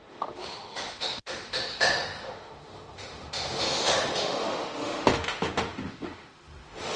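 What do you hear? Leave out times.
Metal hand tools clicking, clinking and knocking against engine parts as a wrench is used to remove the guide bushing from the newly fitted high-pressure diesel fuel pump.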